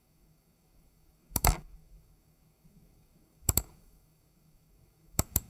Some variations of mouse click sounds